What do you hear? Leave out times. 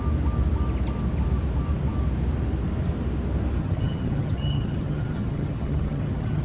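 Steady outdoor background hiss with a low rumble, and scattered bird calls over it.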